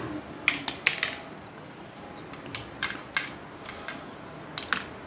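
Hard plastic parts of a disassembled toy air gun clicking and knocking together as they are handled, about nine sharp clicks in three clusters.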